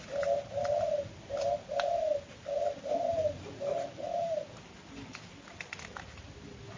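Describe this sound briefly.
A dove cooing.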